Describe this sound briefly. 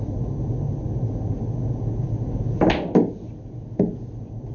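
Boccette billiard balls thrown by hand across the table.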